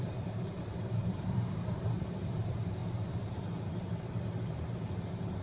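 Steady low rumble of road and drivetrain noise inside the cabin of a Volvo XC90 B5 diesel mild hybrid cruising at about 58 km/h.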